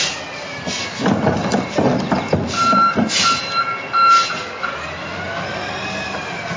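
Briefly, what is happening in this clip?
Amrep HX450 automated side loader on a 2013 Peterbilt 320 LNG garbage truck emptying a green waste cart: the hydraulic arm whines up and down, with repeated bangs and knocks as the cart is shaken out and four short beeps.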